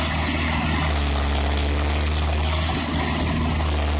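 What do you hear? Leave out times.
Zetor 7011 tractor's four-cylinder diesel engine running steadily under load as it pulls a harrow across a field.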